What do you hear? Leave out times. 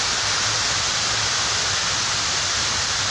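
Steady outdoor background hiss with a faint low hum underneath; no distinct event stands out.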